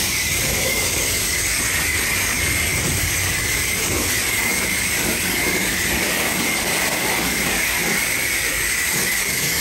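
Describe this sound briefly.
Self-serve car wash high-pressure wand spraying water onto a car's body: a loud, steady hiss of spray that holds without a break.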